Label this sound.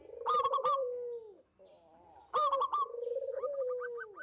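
zebra dove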